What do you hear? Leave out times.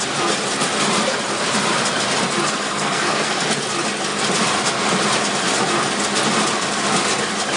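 Tractor engine running under load with a John Deere 459 small square baler working behind it, giving a steady, loud mechanical clatter with repeated knocks as hay is picked up and baled.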